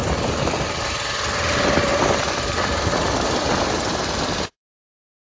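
Motorboat engine running steadily, heard from on board over a dense rushing noise. The sound cuts off abruptly about three-quarters of the way through.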